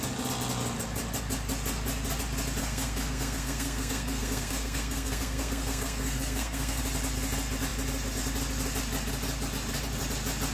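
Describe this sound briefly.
Vintage Arctic Cat El Tigre 6000 snowmobile's two-stroke engine idling.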